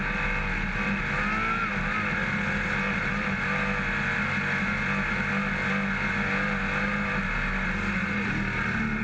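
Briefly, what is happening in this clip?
Dirt modified race car's engine running hard at racing speed, a loud steady drone whose pitch wavers a little as the car laps the track.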